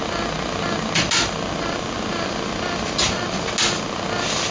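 Small disc magnets being set down on a leather desk pad: a few light clicks, a quick double click about a second in and a sharper single click near the end.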